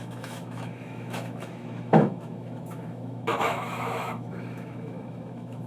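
Paper tea bag being handled and rubbed between fingers: soft rustling with small clicks, a short sharp knock about two seconds in and a brief louder rustle about three seconds in.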